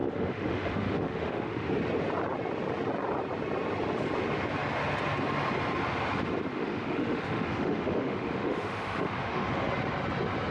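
A freight train's three GE diesel-electric locomotives, two C36-7s and a C44EMi, pass close by with their engines running under load.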